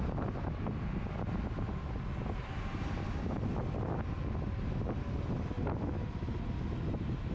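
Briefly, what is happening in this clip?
Wind rumbling and buffeting on a helmet-mounted camera microphone at riding speed on a Sur Ron Light Bee X electric dirt bike, with a faint motor whine that rises and falls.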